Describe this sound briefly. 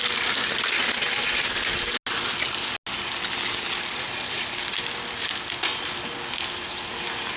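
Tall bicycle ridden on asphalt: a steady faint hiss of tyres and open air with scattered sharp clicks and ticks.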